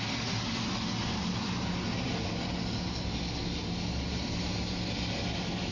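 Traffic at a rain-wet intersection: a natural-gas city bus's engine running as it pulls up and stops beside idling cars, over a steady hiss from the wet road.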